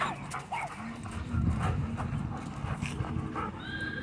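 Dog growling low and rumbling while it tugs on a rope toy in a game of tug of war.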